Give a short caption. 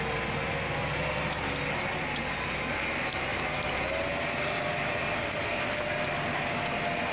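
Steady running of a John Deere tractor and the PTO-driven Artsway 6812 sugar beet harvester it pulls, heard inside the tractor cab.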